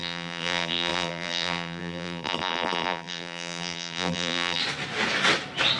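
Newspaper rustling and crumpling as paper-wrapped ceramic dishes are lifted out of a cardboard box, with the dishes clinking. A loud burst of rustling and clinking lasts about half a second, about two and a half seconds in.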